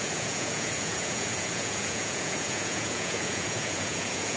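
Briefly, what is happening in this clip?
Steady rushing of a shallow stream, with a steady high-pitched drone above it.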